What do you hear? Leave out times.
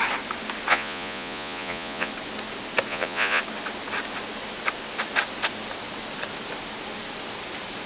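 Handling noise.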